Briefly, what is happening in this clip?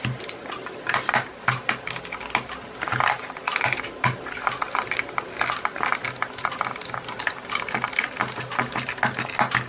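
Precision screwdriver working screws out of a plastic toy gun casing: a run of irregular light clicks and ticks of metal on hard plastic, with small plastic parts and screws clicking against the table.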